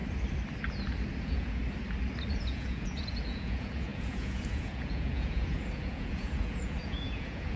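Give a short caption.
Outdoor ambience: scattered short bird chirps over a low steady rumble.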